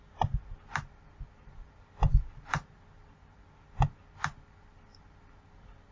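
Computer mouse button clicking: three press-and-release pairs, each pair about half a second apart, as the eraser is dragged in strokes.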